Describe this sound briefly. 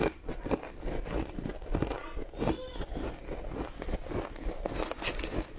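Shaved ice being chewed close to the microphone: a run of many irregular crisp crunches.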